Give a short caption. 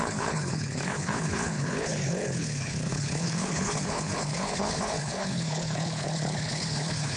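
Yamaha Phazer MTX snowmobile's four-stroke twin, breathing through an aftermarket MBRP exhaust, revving up and down over and over as the sled struggles to climb a hill with too little snow.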